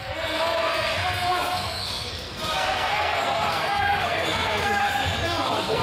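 Basketball game on a hardwood gym floor: the ball bouncing, sneakers squeaking in short bursts and voices of players and spectators, echoing in the large hall.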